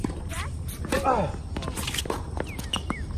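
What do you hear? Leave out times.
Tennis rally on an outdoor hard court: sharp pops of racket strings hitting the ball and ball bounces.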